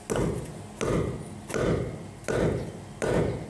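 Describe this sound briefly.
Electric hammer drill boring into concrete, its motor pitch wavering under load.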